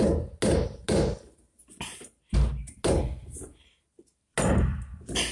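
A run of sharp knocks and thuds, three quick ones and then several more spread out, as a PVC tank connector is worked with a pipe wrench against the side of a plastic water tank.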